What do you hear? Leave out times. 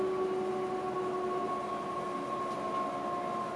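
Electric train's traction motor whine heard from inside the driver's cab, several tones sliding slowly down in pitch as the train slows.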